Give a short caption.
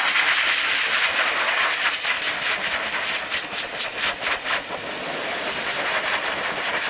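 Pet blaster dryer blowing a strong jet of air through a large dog's wet coat.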